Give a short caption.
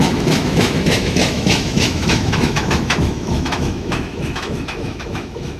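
Freight train of sliding-wall covered wagons rolling past: steady running noise of steel wheels on rail.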